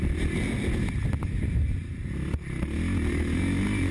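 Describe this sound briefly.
Vintage Husqvarna TC 500 motocross bike's engine running hard as it is ridden, its revs rising and falling.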